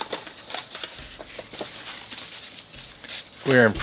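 Clear plastic wrapping crinkling and crackling faintly in scattered bursts as it is pulled off a sealed trading-card box. A man's voice starts near the end.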